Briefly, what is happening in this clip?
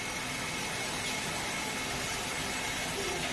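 Automatic pleating machine of a cabin-filter production line running steadily, a steady mechanical noise with a faint low hum, as its screw rollers fold filter media into pleats.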